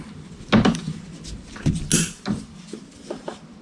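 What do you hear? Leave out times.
Handling sounds of a cord being tied into a clove hitch on a carabiner.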